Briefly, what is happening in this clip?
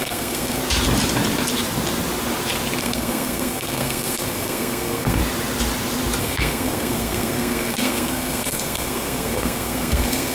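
Trading cards being handled and sorted.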